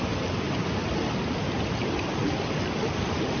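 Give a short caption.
Shallow stream running over rocks.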